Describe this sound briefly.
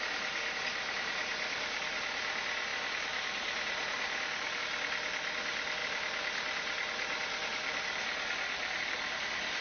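Large vertical band sawmill running steadily.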